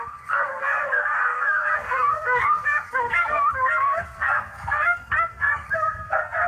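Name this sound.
beagle pack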